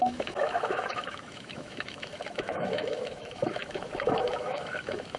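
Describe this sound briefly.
Underwater water sounds heard through an action camera's waterproof housing.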